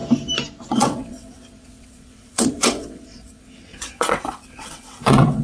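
A few sharp clicks and knocks of hard objects being handled at a drill press, with quiet gaps between them; a short bit of voice comes in near the end.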